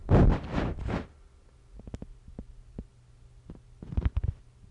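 Handling noise from gloved hands picking up an LCD flex cable and a screwdriver on a wooden table: a loud rustle about half a second in, then scattered light clicks and taps, with a steady low hum throughout.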